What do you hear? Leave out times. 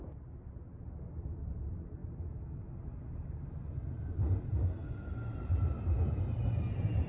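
Jet airliner rumbling overhead.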